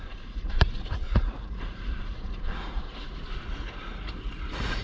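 Wind buffeting an action camera's microphone over water splashing around a stand-up paddleboard as it is paddled. Two sharp knocks about half a second in, and a brief louder splash near the end.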